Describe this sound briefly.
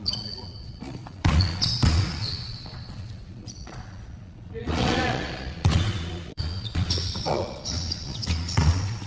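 A basketball bouncing on a hardwood gym floor, with irregular sharp bounces that ring in a large indoor hall.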